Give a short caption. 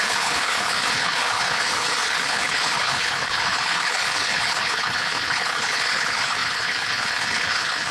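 Pressurized water training extinguisher discharging through its hose nozzle, a steady hissing spray that holds level and does not let up.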